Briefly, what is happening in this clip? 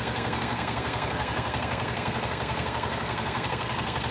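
Engine of a motorized wooden river boat running steadily at close range with a fast, even pulse.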